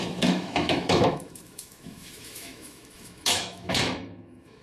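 Craft supplies and storage being handled: a quick run of knocks and clatters, then two sharper knocks about three and a half and four seconds in.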